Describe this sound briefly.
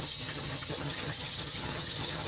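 Loud, steady hiss and rumble of a commercial kitchen.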